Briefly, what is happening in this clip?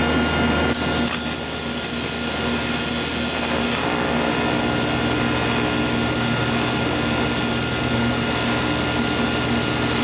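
A steady hum with a few pitched tones.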